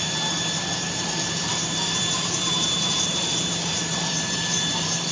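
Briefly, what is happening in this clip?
Steady mechanical hum and whine of a running machine.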